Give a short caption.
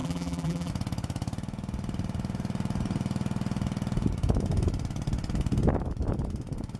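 Homemade minitractor's engine running steadily while driving its hydraulic front lift, which raises the loader frame.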